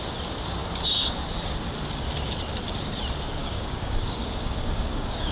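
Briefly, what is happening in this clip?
Steady low background hiss between radio transmissions, with a handful of short, high chirps scattered through it.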